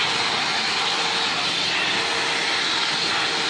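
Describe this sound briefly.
Multipro 3-in-1 wet/dry vacuum cleaner switched on.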